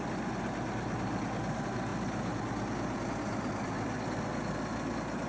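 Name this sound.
tractor engine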